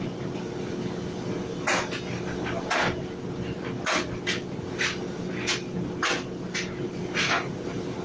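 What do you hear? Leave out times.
Tumble clothes dryer running.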